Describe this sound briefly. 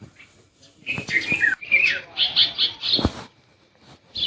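Small birds chirping in short calls and quick trills, with a plastic bag crinkling as a kitten tugs at it.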